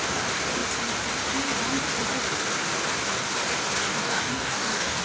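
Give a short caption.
Steady, even hiss of background noise. The bench vise's screw being cranked open makes no distinct sound.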